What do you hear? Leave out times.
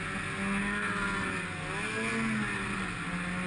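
Snowmobile engine under throttle in deep snow, its pitch rising and falling over and over as the throttle is worked.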